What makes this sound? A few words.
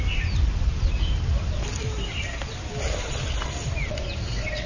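chicken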